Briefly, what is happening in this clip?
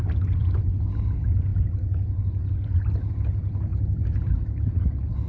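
Wind rumbling steadily on the microphone of a small boat on open lake water, with a faint steady hum underneath.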